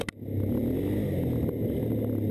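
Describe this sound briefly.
Quad (ATV) engine running under way, loud and close, its pitch rising and falling as the throttle opens and closes. It is broken a few times by brief dips and sharp knocks.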